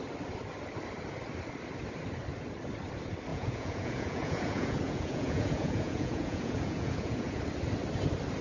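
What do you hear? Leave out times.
Ocean surf breaking and washing over rocks.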